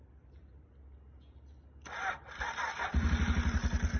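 Suzuki KingQuad 450 ATV's single-cylinder, fuel-injected engine being started: the starter cranks briefly about two seconds in, and the engine catches just after three seconds in. It then settles into a steady idle with an even, rapid pulse.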